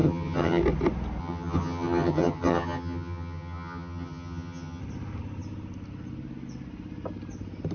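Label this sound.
wood scraping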